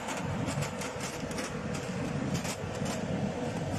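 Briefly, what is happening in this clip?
Automatic hinge polishing machine running: a steady motor hum and low rumble with frequent sharp metallic clicks and knocks.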